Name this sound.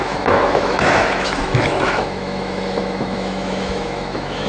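vinyl plank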